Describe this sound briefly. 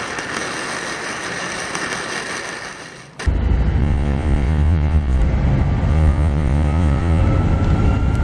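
Dubbed real diesel locomotive sound in three edited sections. First a low engine rumble that fades.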